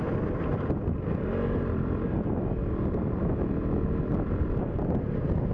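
Heavy wind rush buffeting the microphone on a motorcycle at speed, with the bike's engine note faintly underneath.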